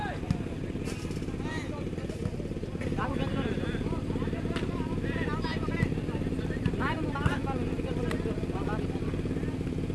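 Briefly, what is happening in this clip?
Indistinct chatter and calls of a seated crowd of spectators over a steady low hum, with a few brief faint knocks.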